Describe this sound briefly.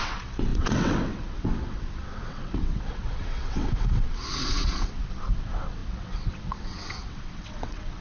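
Footsteps and phone handling noise.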